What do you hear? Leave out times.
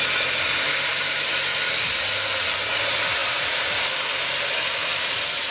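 Hunslet Austerity 0-6-0 saddle-tank steam locomotive working a train.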